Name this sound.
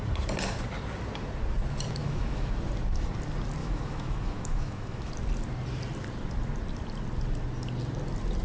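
noodle slurping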